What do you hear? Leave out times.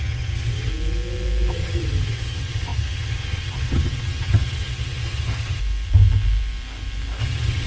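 Steady low droning rumble under a hiss, the kind of ambient drone laid under an experimental film.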